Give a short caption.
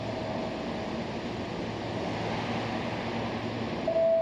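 Nankai 8300 series electric train approaching slowly over the points: a steady rushing rolling noise with a low hum.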